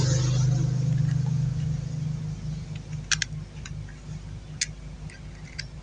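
Light, separate metal clicks from a coiled copper-wire soldering tip and a soldering iron's metal barrel being handled and fitted together by hand. Under them is a low steady hum that fades out in the first couple of seconds.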